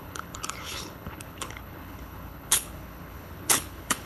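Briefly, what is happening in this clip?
Instant noodles being slurped off a fork and chewed.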